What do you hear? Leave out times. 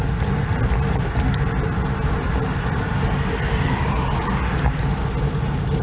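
Road traffic driving past a bicycle on a highway, over a constant low rumble of wind on the camera microphone.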